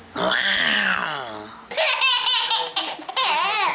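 Loud laughter: one long drawn-out laugh that rises and falls in pitch, followed by a quick run of short ha-ha bursts.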